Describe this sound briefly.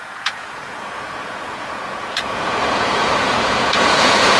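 VW T6 heater blower fan, on a newly fitted resistor pack, blowing air through the dashboard vents. The air rushes louder in steps as the fan control knob clicks up through its settings, four clicks in all. A rising fan speed on each setting shows the replacement resistor pack working.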